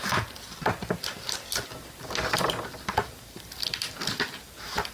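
Gooey homemade glue slime being squeezed and stretched by hand on a plastic lid: irregular soft sticky clicks and pops, about two or three a second.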